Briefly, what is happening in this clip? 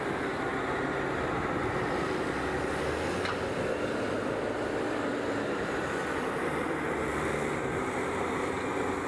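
Diesel engines of two tractors, a Valtra and a Case IH, working under load as they push and spread grass silage with front buckrakes on the clamp. The engine note is steady and shifts up and down as they drive on and off the pile.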